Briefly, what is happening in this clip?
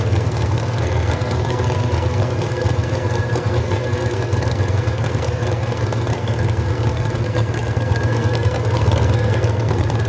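Pulling truck's engine running hard under load down the track.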